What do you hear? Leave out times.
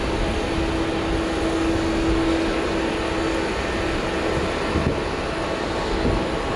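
Boeing 787-8 airliner's jet engines running at low power as it taxis: a steady rush with a low hum that comes and goes.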